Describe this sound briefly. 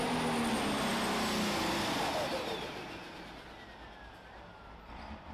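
Pro Stock pulling tractor's turbocharged diesel engine at low revs.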